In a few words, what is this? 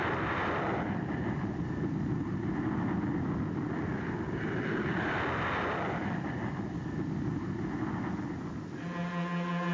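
jet aircraft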